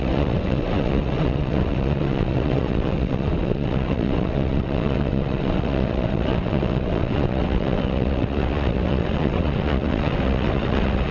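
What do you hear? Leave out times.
BMW F650GS motorcycle engine running at road speed under a steady rush of wind and road noise, its pitch slowly rising and falling with the throttle through the bends.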